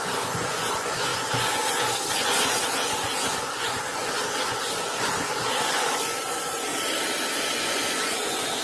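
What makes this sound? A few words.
vacuum cleaner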